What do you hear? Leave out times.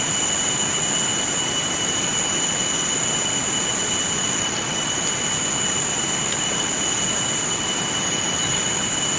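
Steady jungle ambience: an even hiss of background noise with a constant high-pitched drone of insects.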